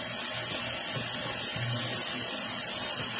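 Sliced sausage and onions sizzling in a frying pan on medium-high heat: a steady, even hiss.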